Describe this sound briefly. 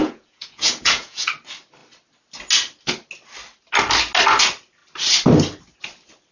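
Scattered short knocks, scrapes and rustles of a person moving about and handling things.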